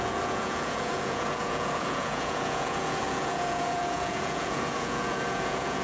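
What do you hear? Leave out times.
Steady mechanical hum with several whining tones that swell and fade slightly: a large vertical turret lathe's drive motor and gearing running.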